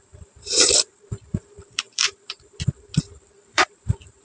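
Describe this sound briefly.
Close-miked eating by hand: fingers working through chicken curry and rice and pulling meat off the bone, with wet lip smacks and chewing as a handful goes into the mouth.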